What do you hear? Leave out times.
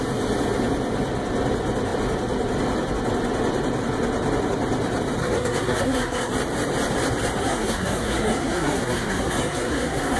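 Automatic car wash equipment running, heard from inside the car's cabin: a loud, steady rushing noise.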